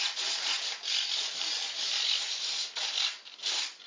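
Harsh rubbing, rasping noise in long rough strokes with a couple of brief breaks near the end, and no whine of a running fan.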